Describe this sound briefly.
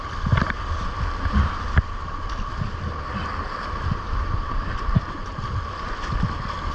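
Whitewater rapids rushing steadily, with wind rumbling on the microphone.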